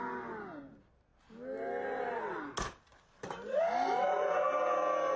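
Loud, drawn-out wailing cries, the pitch bending and arching, with a single sharp crack about two and a half seconds in. From about three and a half seconds in, several long, steady cries overlap.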